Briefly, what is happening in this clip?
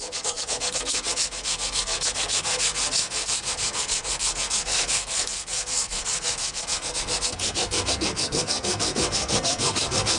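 Sandpaper rubbed by hand over wood in quick, rhythmic back-and-forth strokes, rounding off the edges of a wooden shelf and corbel.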